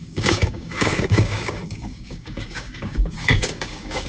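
Boxed craft kits and plastic-packaged dies being picked up and moved off a desk: light rustling and shuffling of cardboard and plastic packaging, with a sharp knock about three and a half seconds in.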